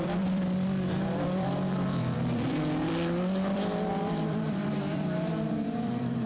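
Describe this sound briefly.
Autocross race cars' engines racing on a dirt circuit, their notes rising and falling again and again with the throttle, more than one car heard at once.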